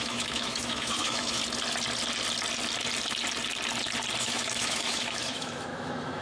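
Crab cakes sizzling and crackling in hot deep-fryer oil, a dense spitting hiss that eases off near the end.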